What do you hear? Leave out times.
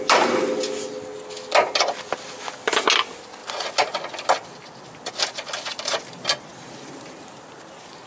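Hammer blows on steel suspension parts, knocking a broken lower ball joint's stud loose from the control arm.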